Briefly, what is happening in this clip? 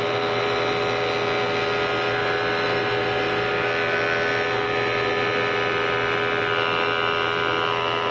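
Woodworking jointer running with a steady electric-motor hum.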